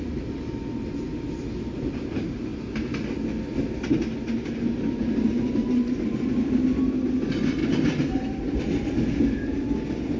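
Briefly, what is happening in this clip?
Electric commuter train running, heard from inside the carriage: a steady rumble with a faint whine that slowly rises in pitch as the train picks up speed, and a few clacks from the wheels on the rails.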